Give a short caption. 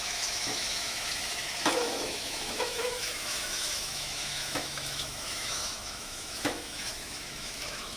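Raw mutton pieces frying in hot oil with onions and ginger-garlic paste in an aluminium pressure cooker pan.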